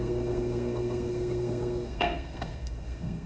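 Electric pottery wheel's motor humming steadily as the wheel turns. The hum drops away a little past halfway, followed by a single sharp knock.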